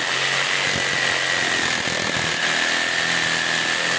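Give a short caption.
Electric drill boring into a wood board.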